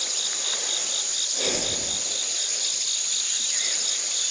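A steady, high-pitched chorus of insects, with a brief low thump about one and a half seconds in.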